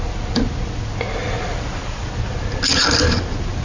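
Hand tools handled at a screw on a Singer 201 sewing machine: a few faint clicks as a screwdriver bit is set in the screw, then a brief scraping rattle about three seconds in.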